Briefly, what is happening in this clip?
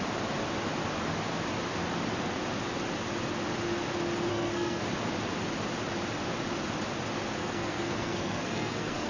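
Steady rushing noise with a faint low hum.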